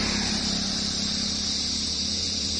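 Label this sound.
engine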